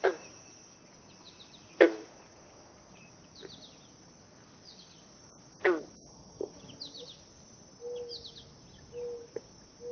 Frog Pond 1 - Harvest Moon Trail - Wolfville NS
A field-recording from the Harvest Moon Trail near Wolfville, Nova Scotia, Canada. This frog pond has loads of bullfrogs that sound like plucked, loose banjo strings. Every now and then one plops in the water and swims to a different point.
birds, frogs, field-recording, crickets, marsh, nature, cicada